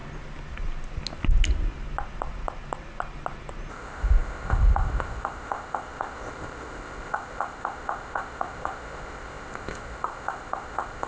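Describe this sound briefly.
Close-miked ASMR mouth sounds.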